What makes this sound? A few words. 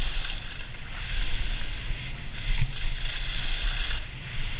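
skis on snow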